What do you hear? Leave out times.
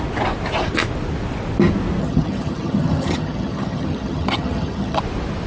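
Light handling noises of papercraft work.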